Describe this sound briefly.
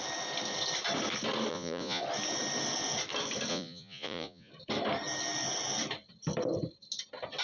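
Tap water running into a stainless steel sink and splashing over dishes as they are rinsed, with a few brief breaks in the flow and knocks of bowls and utensils being handled.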